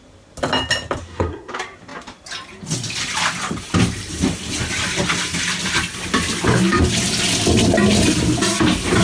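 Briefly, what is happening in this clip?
Kitchen tap running into a stainless steel sink in two spells.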